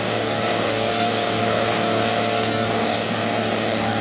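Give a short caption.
Gleaner R75 combine harvester running under load while harvesting wheat: a steady, even drone of engine and threshing machinery.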